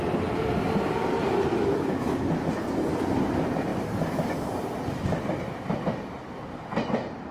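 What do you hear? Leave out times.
Nankai 8000-series and 1000-series electric train pulling out and accelerating past.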